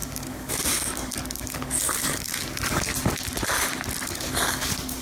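French bulldog biting and tugging at a plush toy held in a hand, with irregular rustling, scuffing and crinkling of the fabric and clicks of teeth, loudest in a flurry through the middle.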